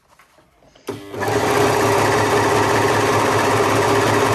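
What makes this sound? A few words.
overlocker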